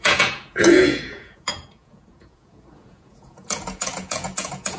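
A utensil clinks against a glass bowl, and after a short quiet spell a wire whisk starts beating a butter-and-oil mixture in a glass bowl: fast, even ticks of the wires against the glass, about six a second.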